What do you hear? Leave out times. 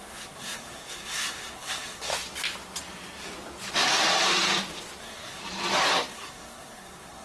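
Curtains drawn open along their rail: a few small clicks.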